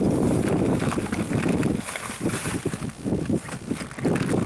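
Choppy lake water slapping and splashing unevenly against the hull of a small boat, with wind buffeting the microphone.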